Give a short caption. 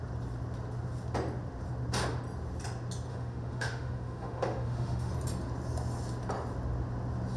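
Dishes and metal utensils clinking and knocking now and then over a steady low hum.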